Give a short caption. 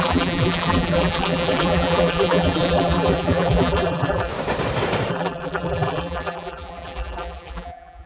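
Five-car electric limited express train passing by, building up, peaking and fading away, its wheels clacking rhythmically over the rail joints.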